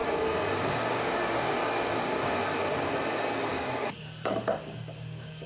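TIG welding arc on the stainless steel armature, a steady hiss that cuts off about four seconds in, followed by a couple of light knocks.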